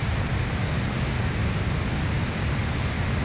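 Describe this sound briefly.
Steady wind rush over a camera mounted outside an Aeroprakt A22 ultralight in flight, with a low engine and propeller drone underneath.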